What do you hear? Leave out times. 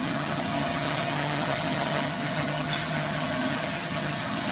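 Diesel freight locomotive's air horn sounding a several-note chord in a long blast, a short blast and another long blast.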